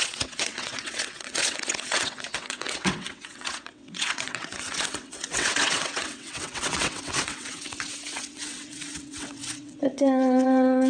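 Plastic packaging crinkling and rustling in irregular crackles as a polythene mailer bag is opened by hand and the bubble wrap inside is pulled out and unfolded.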